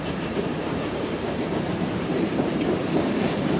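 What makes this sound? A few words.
train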